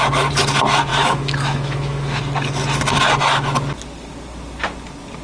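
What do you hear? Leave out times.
Kitchen knife slicing an onion on a wooden cutting board: a run of sharp chops and taps.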